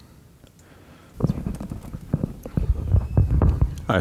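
Irregular low thumps and rustles of a microphone being handled, starting about one and a half seconds in and growing louder, just before a question is asked into it.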